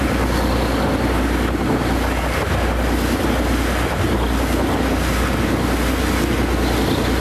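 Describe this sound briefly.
Phi Phi Cruiser passenger ferry under way: a steady, deep engine hum with water rushing past the hull. Wind buffets the microphone throughout.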